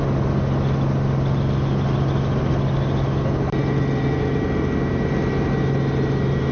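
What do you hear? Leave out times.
Helicopter engine and rotor heard from inside the cabin in flight: a loud, steady drone with a strong low hum.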